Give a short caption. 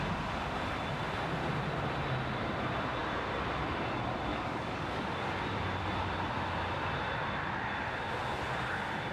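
Steady, even noise of an Airbus A380's jet engines running at low thrust as it rolls along the runway, with a faint steady high whine over the noise.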